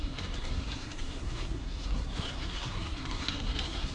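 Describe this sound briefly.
Bicycle riding along: tyre noise on pavement and a gravel path with a crackling crunch, wind rumbling on the handlebar camera's microphone, and a few clicks and rattles from the bike.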